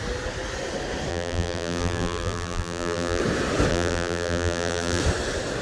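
Strong wind buffeting the microphone in irregular low gusts over the wash of surf on a beach, the surf swelling louder around the middle.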